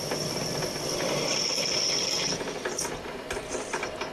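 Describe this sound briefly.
Drilling machine with its bit cutting into a workpiece clamped in a vise.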